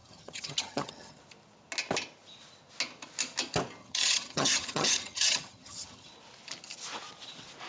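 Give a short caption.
Hand ratchet wrench clicking in short runs of strokes with pauses between, tightening the caliper bolts on a car's front disc brake.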